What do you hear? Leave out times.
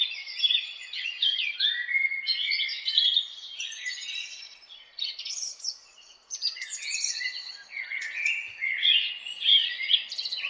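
Small birds chirping and chattering, many short calls overlapping, with only brief lulls.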